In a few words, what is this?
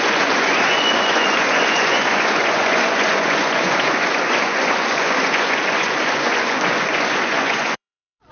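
crowd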